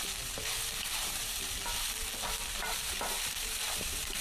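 Leftover cooked rice frying in hot oil in a black metal kadai, stirred and scraped around the pan with a wooden spatula. A steady sizzle runs throughout, with scattered sharp clicks and scrapes of the spatula against the pan.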